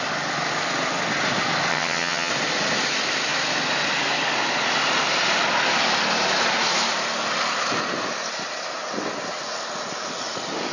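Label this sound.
lawn tractor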